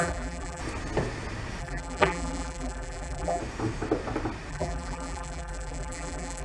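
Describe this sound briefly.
Steel bench vise being worked by its handle to press a part in slowly.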